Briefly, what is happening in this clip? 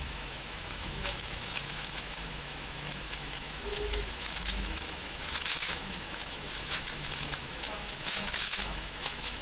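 A 3x3 speedcube being turned rapidly by hand during a timed solve: a stream of sharp plastic clicks and clacks as the layers snap around.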